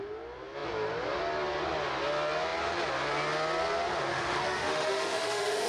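A straight-axle gasser drag car launching from the starting line at wide-open throttle. The engine note climbs and gets loud about a second in, then rises and dips several times as the car is shifted up through the gears.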